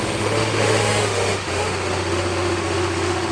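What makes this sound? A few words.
tractor engine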